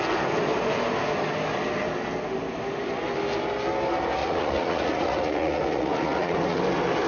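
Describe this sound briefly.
Super late model race cars' V8 engines running laps around a short oval track.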